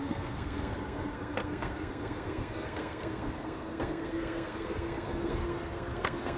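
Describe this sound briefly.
Electric tramcar on narrow-gauge track, its traction motors whining and slowly rising in pitch as it picks up speed over the rumble of the wheels.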